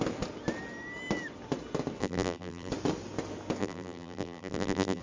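Aerial fireworks going off in quick succession: many sharp bangs and crackles close together, with a short whistle about half a second in.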